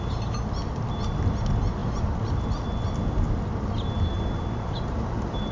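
Backyard birds calling: scattered short high chirps and a thin, steady high whistle note, held about half a second to a second and repeated several times, over a low background rumble.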